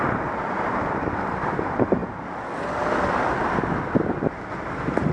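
Wind rushing over a bike-mounted camera's microphone while the bicycle rides through slow city traffic, with a few short knocks scattered through it.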